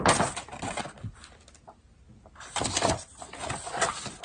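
Packaging being handled: a kraft-paper tea pouch and paper packing crinkling and rustling, in a short bout near the start and a longer one over the second half.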